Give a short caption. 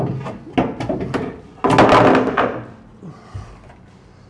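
Plywood boards knocking and scraping as they are pushed into place against the metal drawer system in the ute's tub: a run of wooden thumps.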